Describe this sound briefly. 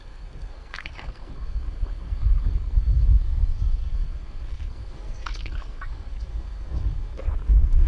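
Canoe paddling: the paddle dips and pulls through the creek water in repeated splashy strokes.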